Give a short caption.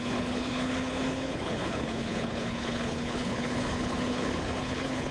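Kawasaki ZZR1100 inline-four motorcycle engine in a single-seater racing car, pulling hard at full throttle.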